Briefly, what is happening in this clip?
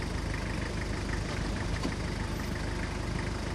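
A motor vehicle's engine idling steadily close by.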